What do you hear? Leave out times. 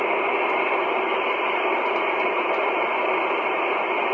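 Kenwood R-1000 shortwave communications receiver hissing with steady static on an open channel, no transmission coming through. The hiss is even and unchanging, narrowed to the voice band by the receiver's filter.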